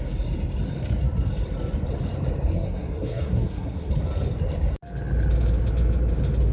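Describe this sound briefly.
Road and engine noise inside the cab of a GAZelle van driving on a highway: a steady low rumble.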